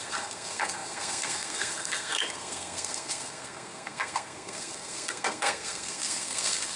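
A few light, separate clicks and taps of a screwdriver on a truck fender's fasteners, the loudest about two and a half seconds in and a quick pair of clicks near the end.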